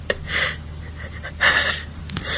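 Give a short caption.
A few short breathy puffs of noise.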